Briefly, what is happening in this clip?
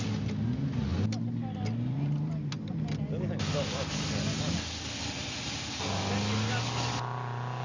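Off-road 4WD truck engines revving again and again, the pitch climbing and dropping with each burst of throttle as they work through mud, in short clips cut together.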